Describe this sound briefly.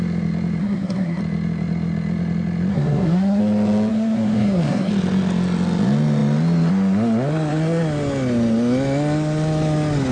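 Polaris RZR 850 side-by-side's engine heard from on board while driving a dirt trail, its pitch rising and falling again and again as the throttle opens and closes.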